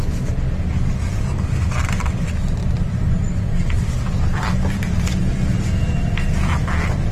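Glossy pages of a large photo book being turned by hand: a few short paper swishes and rustles over a steady low hum.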